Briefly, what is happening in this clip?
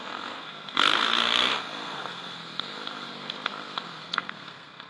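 A Yamaha motocross bike's engine, heard from the rider's helmet camera, revving up and dropping off again and again as it is ridden hard round a dirt track. Several loud bursts come at full throttle.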